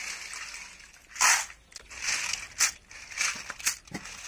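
Snails being washed by hand in a steel bowl of water: water sloshing and snail shells scraping and clattering together in a series of short bursts.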